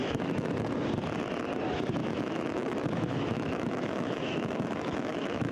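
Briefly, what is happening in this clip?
Valencian castillo fireworks display: a dense, unbroken barrage of aerial shells bursting and crackling, with no gaps between the reports.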